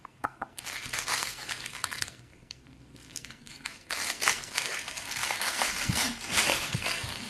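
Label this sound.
crinkle toy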